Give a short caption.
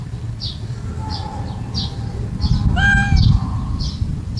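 Birdsong.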